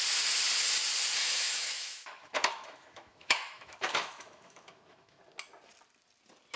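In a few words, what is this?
compressed air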